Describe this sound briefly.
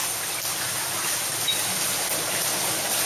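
Shallow floodwater splashing and trickling: a steady watery hiss with small, irregular splashes.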